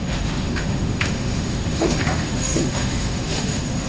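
Snooker balls clicking lightly against each other and onto the table as they are gathered and set out, a few scattered clicks over a steady room hum. A faint thin high tone comes in about a third of the way through.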